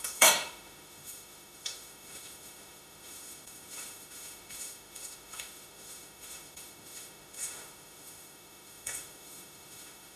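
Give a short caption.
A fork mashing soft calf brain into a potato mixture in a bowl: faint, irregular scrapes and light clicks of the fork against the bowl.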